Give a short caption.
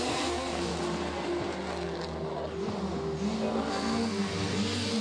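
Race car engines accelerating hard up a hill-climb course through a hairpin.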